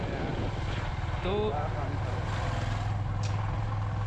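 Motorcycle engine running steadily while riding, a constant low hum of rapid firing pulses, heard from on the bike.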